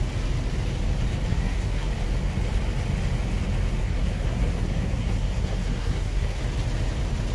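A semi-truck cab at highway speed on a wet road: a steady low engine-and-road drone under an even hiss of rain and tyre spray.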